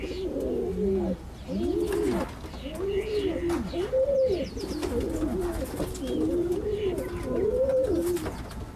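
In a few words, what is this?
pigeon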